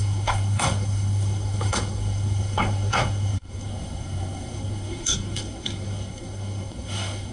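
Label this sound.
frying pan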